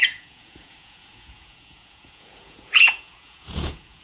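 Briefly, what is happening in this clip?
Pet budgerigar giving short, sharp chirps that drop in pitch, about five in all.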